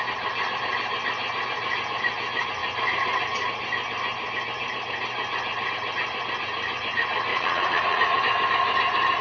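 Model locomotive's QSI Titan-A sound decoder playing a recorded ALCO 244 diesel engine through its small on-board speakers: a steady, even engine pulse that grows louder about seven to eight seconds in.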